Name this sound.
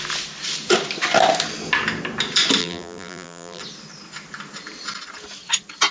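impact wrench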